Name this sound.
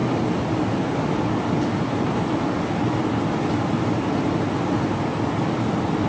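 rain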